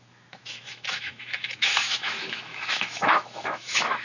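Paper pages of a picture book being handled and turned: a run of short, scratchy rustles and rubs starting about half a second in.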